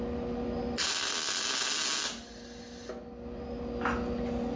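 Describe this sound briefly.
Electric welding on sheet steel.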